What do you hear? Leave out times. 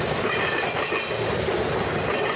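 BNSF trailer-on-flatcar freight train rolling past close by.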